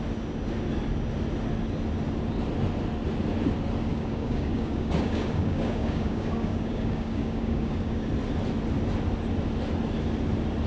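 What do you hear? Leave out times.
New York City subway train noise.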